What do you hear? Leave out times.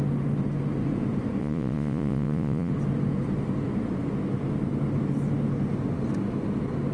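Airbus A320 jet engines running steadily, heard from inside the cabin during the climb after takeoff.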